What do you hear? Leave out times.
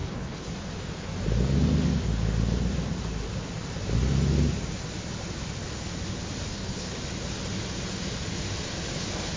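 Steady hiss of tyres spraying through floodwater as vehicles drive along a flooded street.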